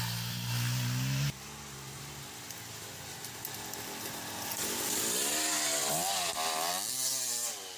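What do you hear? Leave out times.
Dirt bike engines revving on a motocross track.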